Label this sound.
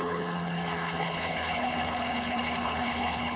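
car engine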